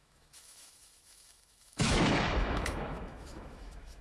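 A joke potato cannon (a bored-out potato on a wooden stand, charged with match heads) firing: one loud bang about two seconds in, its rumble dying away over the next two seconds. A faint hiss comes before it.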